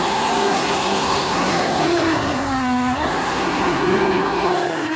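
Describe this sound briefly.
C5 Corvette's V8 revving hard through a drift, its rear tyres spinning.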